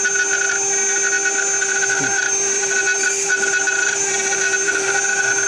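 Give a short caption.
A CNC milling spindle cuts an aluminium billet with a carbide end mill. It makes a steady whine.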